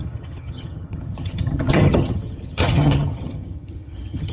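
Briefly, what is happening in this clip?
A door swinging shut with two loud knocks.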